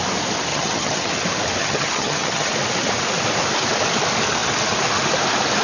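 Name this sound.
waterfall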